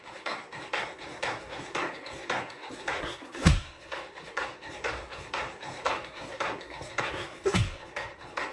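1920s 2-horsepower Headless Witte hit-and-miss engine running: a steady clicking about twice a second as the flywheels coast, broken about every four seconds by a heavy low bang when it takes a firing stroke, twice in the span.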